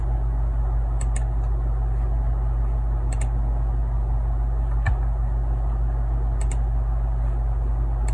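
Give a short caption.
Scattered, irregular clicks of a computer keyboard being typed on, over a steady low hum.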